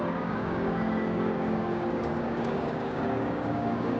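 Steady background hubbub of a large hall full of people, with a few faint clicks of small plastic parts being handled in the middle.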